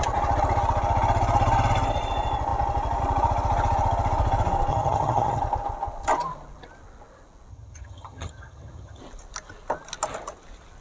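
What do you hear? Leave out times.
Royal Enfield Himalayan's single-cylinder engine running steadily as the motorcycle rolls slowly.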